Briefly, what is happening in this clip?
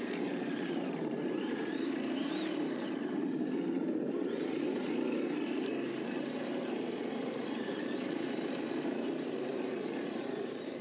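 Simulated engine rumble from the ESS-Dual sound module on a Traxxas TRX-4 Bronco RC crawler, played through its speakers. The pitch rises and falls as the throttle changes while the truck crawls.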